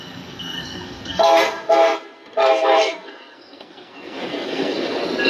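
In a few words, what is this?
train horn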